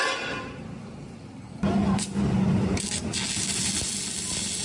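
Stick (arc) welding: a sharp crack as the electrode arc starts, then, about two seconds in, the arc sputtering and crackling steadily with a low hum beneath it.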